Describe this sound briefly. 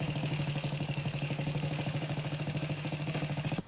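Small motorcycle engine ticking over with a rapid, even beat.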